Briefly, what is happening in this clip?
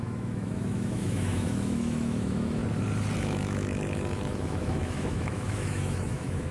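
A vehicle engine running steadily while driving along a road.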